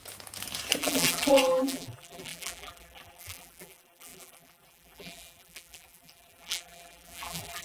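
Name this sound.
ostomy bag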